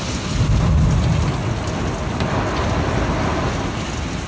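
Steady rain falling, an even hiss with a brief low rumble about a second in and a few sharp ticks of drops.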